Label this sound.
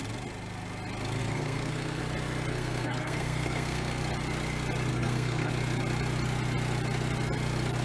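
sawmill engine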